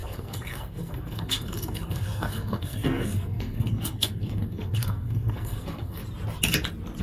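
People chewing and biting food close to the microphone, with scattered light clicks of spoons, forks and chopsticks on plates, over a steady low hum.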